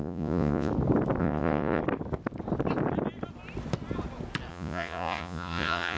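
Wind buffeting the microphone on an open field, a heavy low rumble that eases about halfway through, with a few sharp knocks. Distant players' shouts and calls come in near the end.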